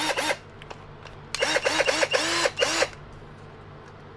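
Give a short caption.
Ingco cordless drill with a freshly fitted 550 replacement motor, run in a series of short trigger pulses. Each pulse is a brief whir that rises and falls in pitch, about seven in all, and the motor runs normally.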